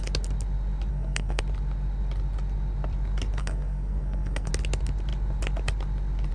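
Computer keyboard typing: irregular runs of keystroke clicks, with pauses between them, over a steady low hum.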